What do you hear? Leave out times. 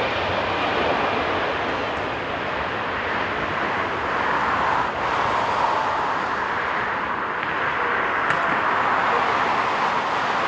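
Japan Airlines Boeing 767-300ER turbofan jet engines on final approach passing low overhead.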